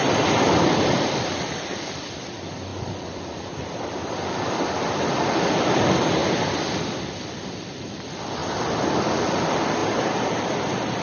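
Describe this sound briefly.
Small ocean waves breaking and washing up a sandy beach.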